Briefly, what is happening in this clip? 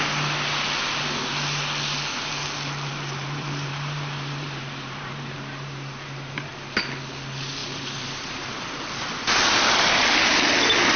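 Cars driving on slush-covered roads, with a steady rushing tyre noise.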